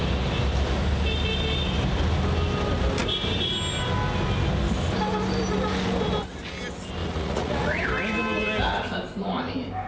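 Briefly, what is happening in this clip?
Busy city street-market ambience: steady traffic noise with car horns tooting now and then and the voices of people around.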